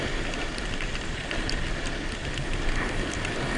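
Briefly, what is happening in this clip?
Steady hiss and scrape of snow under a rider sliding down a groomed ski slope, with wind rushing past the microphone.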